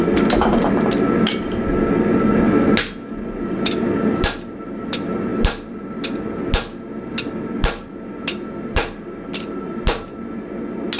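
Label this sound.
hammer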